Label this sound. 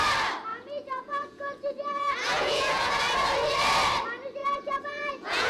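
children chanting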